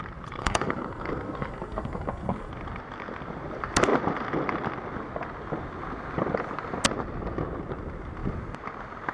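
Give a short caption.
Distant aerial fireworks going off: about a dozen sharp bangs at irregular intervals, each with a short echoing tail, over a steady low background rumble.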